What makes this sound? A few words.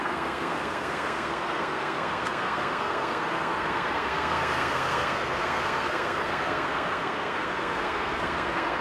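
jet engine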